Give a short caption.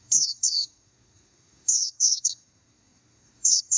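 Male buxtoni white-eye (pleci) calling.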